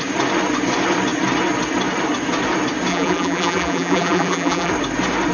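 Model steam locomotive running with its wheels raised off the rails on a stand, the motion turning over steadily with a rapid, even beat.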